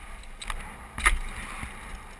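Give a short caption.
Mountain bike riding fast down a dirt and gravel trail: tyres crunching and the bike rattling over rough ground, with a steady rumble of wind on the microphone.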